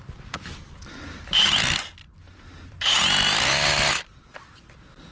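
Battery-powered drill run in two short bursts against rock: a half-second burst about one and a half seconds in, then about a second of motor whine rising in pitch.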